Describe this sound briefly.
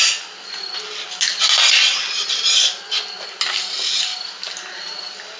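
Steel spoons clinking and scraping against steel plates during a meal.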